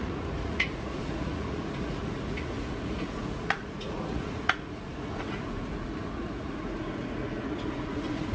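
Char kway teow being stir-fried in a carbon-steel wok: the noodles sizzle while a metal wok spatula and ladle scrape and toss them, over a steady rushing noise. The utensils strike the wok with sharp clinks three times, and a dull thump comes near the end.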